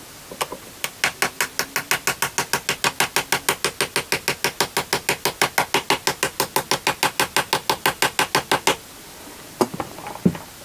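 Rapid, even clicking of a ratcheting hand tool turning bolts on a differential carrier, about six or seven clicks a second for some eight seconds, then stopping; a couple of light knocks of tools set down on the bench near the end.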